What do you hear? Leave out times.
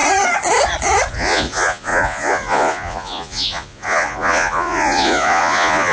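A litter of American Bully puppies whimpering and squeaking.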